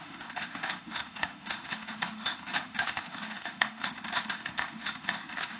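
Battery-powered toy mini washing machine running: its small motor hums steadily while the drum swirls water around a makeup brush, with frequent irregular clicks and rattles.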